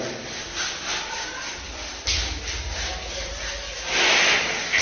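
Steel hand trowel scraping over a wet cement floor in quick, repeated strokes, about three or four a second. About four seconds in there is a louder, longer rushing scrape.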